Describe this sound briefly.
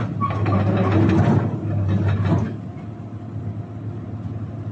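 Komatsu PC220-8 hydraulic excavator's diesel engine running under hydraulic load as the boom and bucket push the machine's tracks up off the ground, swelling louder in several long stretches.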